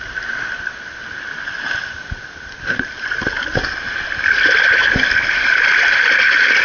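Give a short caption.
Shallow seawater lapping and sloshing at the edge of a beach, with a few small knocks.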